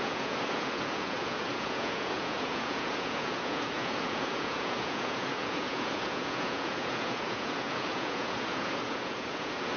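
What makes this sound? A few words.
rain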